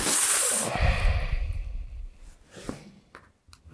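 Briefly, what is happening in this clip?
Rubbing and scraping as a long steel ruler is slid and shifted about on the sheet being marked out, in several stretches.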